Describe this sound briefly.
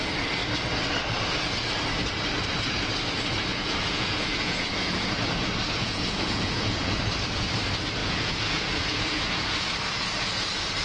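Double-stack intermodal container train rolling past, a steady, loud rumble of the well cars' wheels on the rails.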